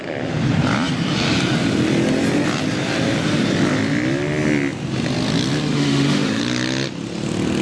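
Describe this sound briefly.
Supermoto racing motorcycles going past, several at once, their engines revving up and falling away through gear changes as they brake and accelerate through corners. The sound changes abruptly several times.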